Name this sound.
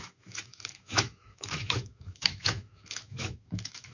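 slime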